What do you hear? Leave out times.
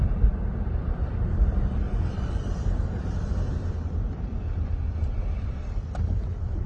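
Road and wind noise inside a moving car, picked up on a phone: a steady low rumble.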